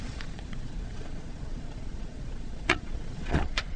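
Car engine idling, heard from inside the cabin as a steady low rumble. A click and then a sharp thump near the end as a car door is opened.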